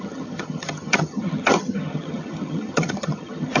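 Computer keyboard being typed: an irregular run of key clicks that starts about half a second in, one stroke louder than the rest.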